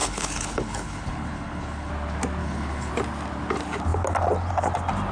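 Small clicks and taps of long-nose pliers working at the plastic hinge pin of a roof skylight's lid, most of them in the last second and a half. A brief rushing noise at the start and a low steady hum underneath.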